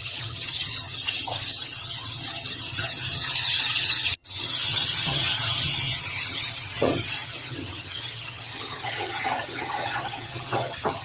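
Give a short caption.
Cooking oil sizzling in a hot steel pan.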